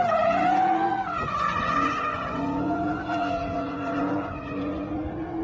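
Drift car sliding through a turn: its engine revs rise and fall while the tires squeal.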